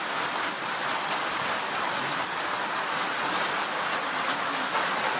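Heavy rain mixed with hail falling steadily on the ground, a dense, even hiss with no let-up.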